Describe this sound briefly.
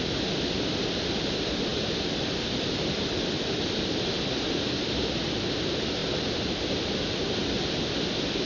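Steady rush of water spilling over a low concrete weir in a creek, an even, unchanging noise with no distinct events.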